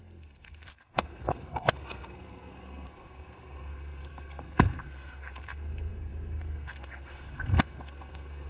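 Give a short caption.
A car rolling slowly over things on asphalt, its engine running low underneath.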